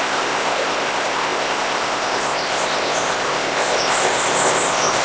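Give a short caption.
Steady rushing noise like flowing water.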